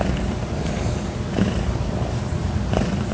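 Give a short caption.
Domestic cat purring softly and steadily while being stroked.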